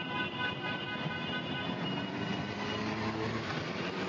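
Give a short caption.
A stream of motorcycles riding past, their engines running and revving with slowly rising and falling pitch.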